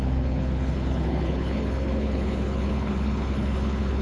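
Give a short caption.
Bobcat 319 mini excavator's diesel engine running steadily while its hydraulic wood grapple handles logs.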